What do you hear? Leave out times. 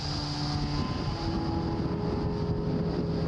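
Steady motorcycle engine drone mixed with wind noise on the camcorder's microphone, the engine's note shifting in pitch now and then as it rides along.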